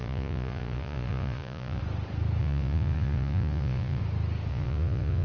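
Volkswagen Polo hatchback's engine idling with a steady low hum, getting louder about two seconds in.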